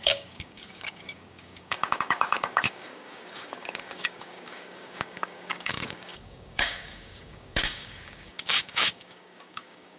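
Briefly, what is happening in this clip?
Tools and metal parts working on a bare engine block: short bursts of rapid, ratchet-like clicking.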